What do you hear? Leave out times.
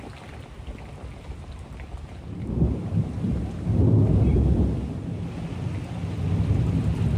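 Rain falling steadily.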